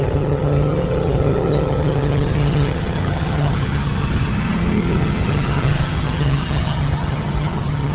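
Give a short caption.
Road traffic passing close by, with a steady low rumble of vehicle engines.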